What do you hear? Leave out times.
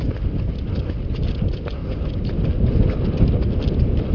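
Wind buffeting the microphone as a dense low noise, with irregular footsteps crunching over branches and wood debris.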